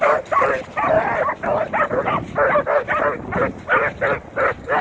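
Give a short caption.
Beagles giving tongue as they run a scent trail.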